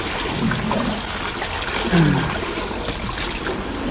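Sea water washing and trickling against the rocks of a shore ledge in a steady wash, with two short low sounds about a half and two seconds in, the second the loudest.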